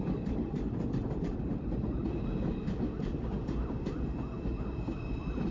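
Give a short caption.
R142 subway train pulling into the station and braking to a stop: a loud rumble of steel wheels on rail with rapid clicking over the rail joints, easing off as it slows.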